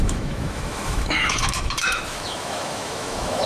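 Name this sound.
tools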